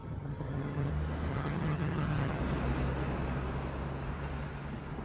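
A car driving past: its engine hum and road noise swell within the first second or so, then slowly fade as it moves away.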